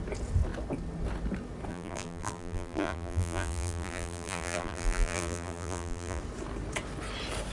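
A person chewing a mouthful of koi kung ten, the Isan salad of live small shrimp, close to the microphone, with scattered crisp crunches, the loudest about two and a half seconds in.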